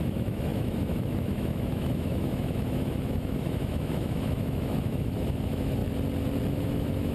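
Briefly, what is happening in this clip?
Carbureted Honda Varadero 1000's V-twin engine running at cruising speed on the open road.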